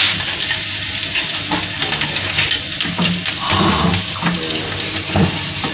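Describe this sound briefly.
Chopped garlic sizzling in oil in a nonstick frying pan, being cooked to a light pink. A silicone spatula stirs it, with scattered light scrapes and taps against the pan over the steady sizzle.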